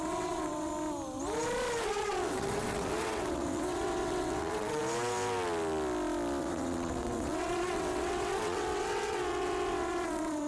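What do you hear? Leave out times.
Brushless motors and propellers of an ImmersionRC Vortex 285 FPV racing quadcopter, heard from its onboard camera: a loud whine whose pitch rises and falls continually with the throttle during acrobatic flying.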